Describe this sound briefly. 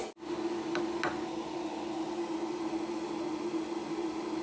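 Steady kitchen cooking noise: a hiss with sizzling from food cooking in a pot on a gas stove, over a constant hum. It is broken by several brief drop-outs.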